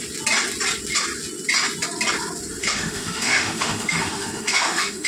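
A spatula stirs and scrapes frying masala around a non-stick wok in short repeated strokes, about two a second.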